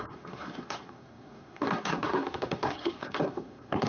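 Thin clear plastic packaging tray being handled, clicking and crackling in quick runs: a long run about one and a half seconds in and a shorter one near the end, with a few single clicks before them.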